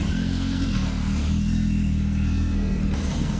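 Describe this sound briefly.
Motorcycle engine running steadily, its pitch rising and falling slightly with small throttle changes.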